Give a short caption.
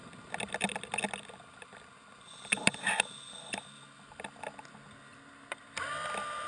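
Underwater scooter (diver propulsion vehicle) motor running, heard underwater as a steady high whine over a low hum.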